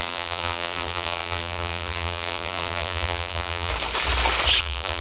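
Plastic cracker packet crinkling and crackling as it is handled and opened.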